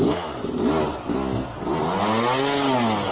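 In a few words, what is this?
motorcycle engine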